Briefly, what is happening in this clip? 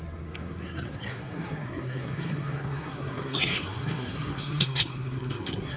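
Budgerigars chirping and chattering in many short calls.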